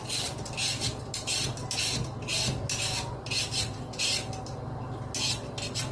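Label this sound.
vegetable peeler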